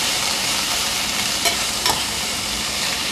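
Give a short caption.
Mixed vegetables sizzling in hot ghee in a stainless steel pressure cooker while being stirred with a metal slotted spoon, with a steady frying hiss. The spoon knocks and scrapes against the pot a few times.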